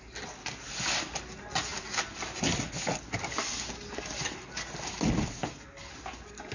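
Cardboard shipping boxes being handled and slid around: scattered knocks and scrapes of cardboard, the loudest thump about five seconds in.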